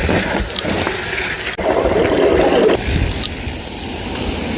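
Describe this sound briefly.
Mountain bike riding fast down a dirt forest trail: tyres rolling over dirt and roots, the bike rattling and knocking over bumps, with wind on the microphone.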